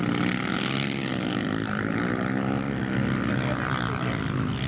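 Race-modified ATV quad engines running hard, their pitch rising and falling as the riders throttle up and back off around the track.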